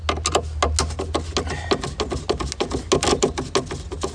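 Screwdriver turning a screw out of a car's plastic dashboard frame: a rapid, irregular run of clicks and scrapes that starts a moment in.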